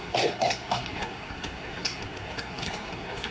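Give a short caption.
Balut eggshells being cracked and picked apart by fingers and a spoon: scattered small cracks and clicks.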